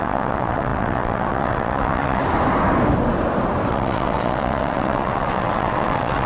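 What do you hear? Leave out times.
Steady road traffic noise from cars and heavy lorries going by.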